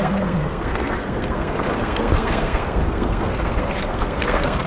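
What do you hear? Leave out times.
River water flowing and splashing around a person wading waist-deep while working a fishing net.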